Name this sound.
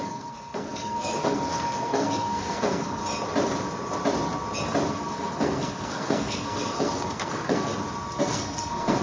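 food machine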